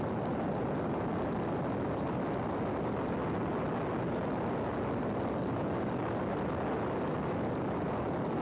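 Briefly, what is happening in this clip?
Zlin Z-326 Trener Master's six-cylinder Walter Minor engine running steadily in cruise flight, mixed with heavy wind noise rushing over an outside-mounted camera microphone.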